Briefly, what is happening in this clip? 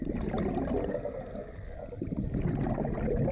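Scuba regulator exhaust bubbles, heard underwater.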